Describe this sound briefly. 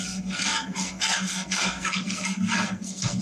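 Silicone pastry brush rubbing and dabbing oil over the nonstick perforated basket of an air fryer: a dense run of quick, irregular soft scrapes and taps, with a steady low hum underneath.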